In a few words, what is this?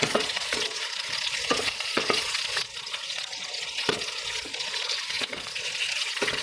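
frying onions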